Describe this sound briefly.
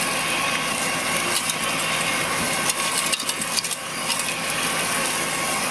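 Heavy machinery running steadily under load, with a constant high whine over the engine.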